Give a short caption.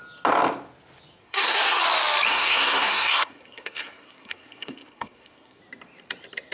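Four sharp hammer taps on a punch marking aluminium flat bar.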